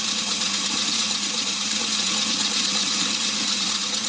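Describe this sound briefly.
Light clicks as a three-jaw chuck on a micro lathe is turned and handled by hand.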